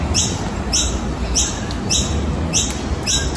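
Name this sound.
animal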